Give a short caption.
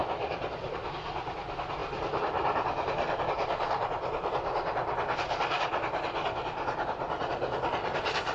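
Two steam locomotives hauling a passenger train past, running steadily with the clatter of the train.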